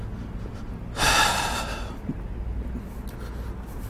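A man's loud breath close to the microphone, a single hissy exhale or sniff lasting under a second, about a second in, over a steady low rumble.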